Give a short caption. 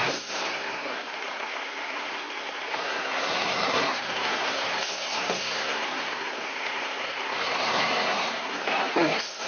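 Dump truck running while tipping its load of sand: a steady, even noise with a few sharp knocks.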